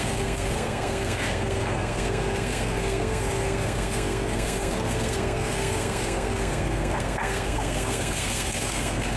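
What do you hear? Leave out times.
Steady room hum from a motor or fan, with occasional light knocks and scrapes as a knife works through a cut of pork on a cutting board.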